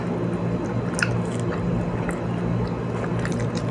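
A person chewing food close to the microphone, with small wet mouth clicks and one sharper click about a second in, over a steady low hum.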